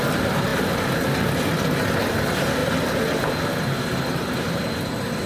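DISCOVERY TP stretch wrapping turntable running: the turntable drive turns the load while plastic stretch film pays off the carriage onto it. It makes a steady dense noise with a faint high whine.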